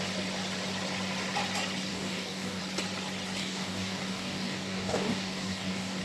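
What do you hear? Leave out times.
Metal spatula and slotted skimmer clinking and scraping against a wok while food is stirred, with several sharp clanks spread through, over a steady low hum.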